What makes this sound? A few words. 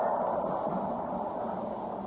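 insects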